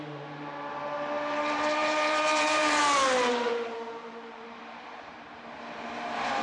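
Group C sports-prototype race cars passing one after another at racing speed. Each engine note grows louder as a car approaches and drops in pitch as it goes by: one car just at the start, another about three and a half seconds in, and a third building up near the end.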